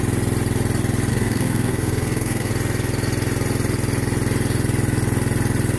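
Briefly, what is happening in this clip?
Small petrol engine of a portable water pump running steadily at constant speed, pumping water to scour peat out of a pipe.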